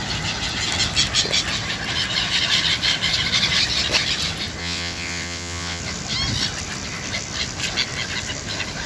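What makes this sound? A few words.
gull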